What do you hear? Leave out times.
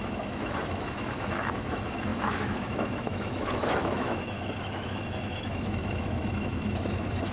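Off-road 4x4 crawling down a rocky slope.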